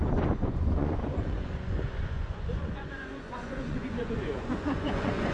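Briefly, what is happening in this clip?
Wind buffeting the microphone of a helmet camera on an electric scooter riding at about 30 km/h.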